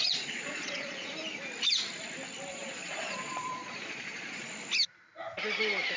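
A bird gives three short, sharp, high calls, spread over about five seconds, above a faint outdoor background; the sound drops out briefly near the end.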